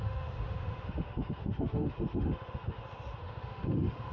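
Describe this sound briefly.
KTM Duke 390's single-cylinder engine running at low speed as the motorcycle rolls slowly over rough grass and dirt, with uneven low rumbling throughout.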